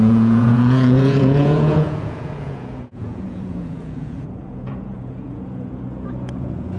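Ferrari 458 Spider's V8 revving up under acceleration, its note climbing in pitch for about two seconds and then easing off. After an abrupt cut about two and a half seconds in, a Mercedes SL65 AMG Black Series V12 runs at low revs with a steadier, quieter note.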